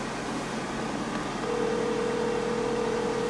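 Telephone ringback tone from a smartphone on speaker: one steady ring lasting about two seconds, starting about halfway through, while the call waits to be answered. Under it, the steady hum of a car interior.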